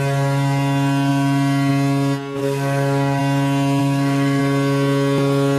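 Toronto Maple Leafs goal horn blasting: a loud, steady, low horn note that breaks off briefly about two and a half seconds in, then sounds again.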